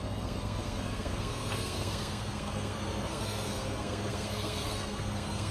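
A small engine running steadily, a low hum under a steady hiss.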